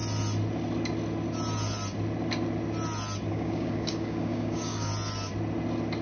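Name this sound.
disc sander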